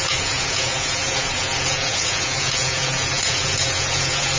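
Sliced onions sizzling as they fall into hot melted butter in a pan, a steady frying hiss. A few sharp clicks come from the steel spoon scraping the onions off the bowl.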